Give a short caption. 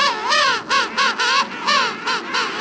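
Emperor penguin calling.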